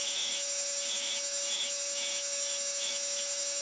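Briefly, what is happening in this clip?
Power engraving machine running steadily, its graver point chattering in short, irregular bursts as it cuts into the metal of a nickel.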